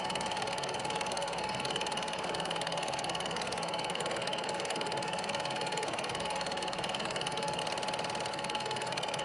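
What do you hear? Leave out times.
Film projector running: a steady mechanical whirr with a constant motor hum that starts abruptly and holds unchanged throughout.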